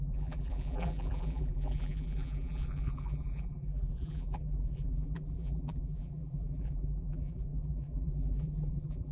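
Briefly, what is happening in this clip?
Crackling and rustling of a plastic package of salad greens being handled.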